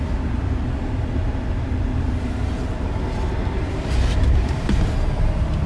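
GMC Sierra pickup's 5.3-litre V8 idling, a steady low rumble heard from inside the cab. A single sharp click sounds about four and a half seconds in.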